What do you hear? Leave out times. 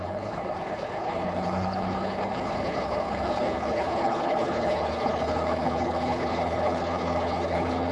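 Dodge Ram dually pickup's engine running as the truck creeps up onto plastic RV leveling blocks.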